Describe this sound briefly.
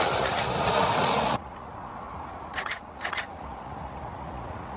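British Airways Boeing 777-200ER on final approach, passing low.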